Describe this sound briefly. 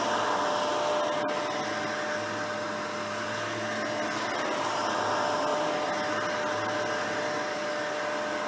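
Hoover Elite 350 upright vacuum cleaner, with a 5 amp motor, a seven-blade replacement fan and a red-bristle dual-row brush roll, running on carpet with a steady whine.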